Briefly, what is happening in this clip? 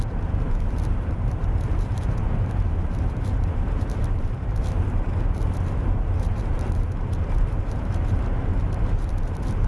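Steady road noise inside a car cabin at highway speed: tyres and engine giving an even low rumble.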